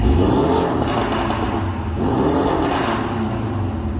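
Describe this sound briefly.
Porsche 718 Cayman engine through a catless downpipe and custom cat-back exhaust, revved again and again while standing still. The pitch climbs and falls with each of about half a dozen blips.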